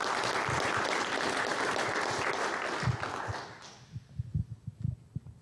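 Audience applauding, fading out about four seconds in, followed by a few faint low knocks.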